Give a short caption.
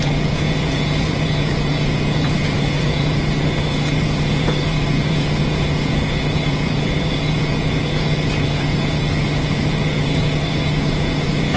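Steady low hum under a constant hiss.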